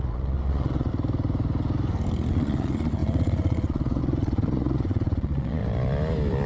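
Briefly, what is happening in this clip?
Sport quad's engine running under the rider, revving up and down as it is ridden over rough field ground.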